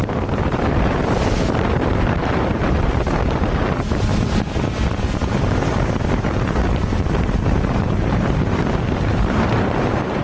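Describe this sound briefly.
A small FPV drone's electric motors and propellers running in flight, heard through heavy wind buffeting on the onboard camera's microphone.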